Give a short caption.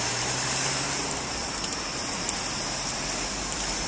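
An SUV driving past on a snow-covered street.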